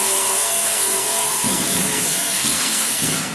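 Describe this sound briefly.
A power tool grinding metal.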